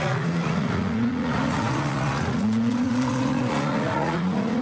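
Several demolition derby cars' engines revving hard at once, their pitch repeatedly rising and falling as they rev up and back off.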